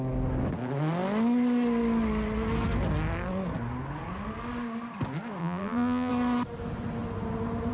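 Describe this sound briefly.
Ford Fiesta rally car's turbocharged four-cylinder engine revving hard. Its pitch climbs and drops again and again through gear changes and throttle lifts, with tyre squeal as the car drifts. The sound changes abruptly at several edit cuts.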